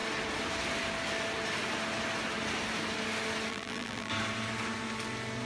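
Automatic horizontal hydraulic paper baler and its feed conveyor running: a steady mechanical whirring noise with a few steady hum tones over it. A lower hum joins about four seconds in.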